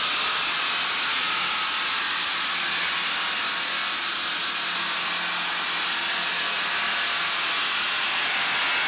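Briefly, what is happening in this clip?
Sawmill machinery runs with a steady low hum.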